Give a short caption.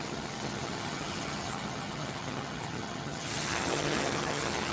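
Small Pacific waves breaking and washing up a sandy beach.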